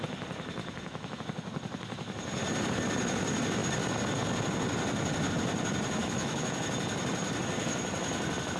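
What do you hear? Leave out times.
Boeing CH-47F Chinook tandem-rotor helicopters running with rotors turning: a steady rotor chop with a high whine from the twin turboshaft engines.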